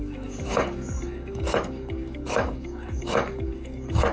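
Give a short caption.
Kitchen knife slicing a peeled mango into wedges.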